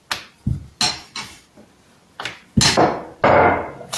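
Wooden rolling pin knocking and clattering against a granite countertop as small rounds of dough are rolled out: a scatter of sharp knocks, the loudest and longest rattle about three seconds in.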